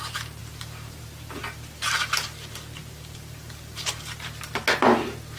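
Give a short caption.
Handling noise of an artificial poinsettia's fabric leaves being scratched and rustled while hot glue is run along them, over a low steady hum.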